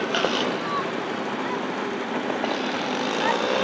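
Small garden tractor engine running steadily and roughly under load as it drags a weighted stoneboat sled.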